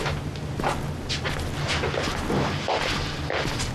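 Footsteps on a wooden floor, a series of soft steps with a louder knock about three seconds in.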